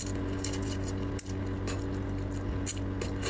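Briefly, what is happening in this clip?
Many small clicks and wet mouth sounds of someone eating braised fish with chopsticks and picking at the bones, close to a clip-on microphone, over a steady low hum.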